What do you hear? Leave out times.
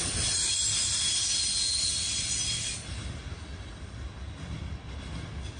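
Freight train's container flatcars rolling past, with a steady rumble and high-pitched wheel squeal.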